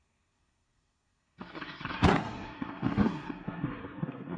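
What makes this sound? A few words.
thunder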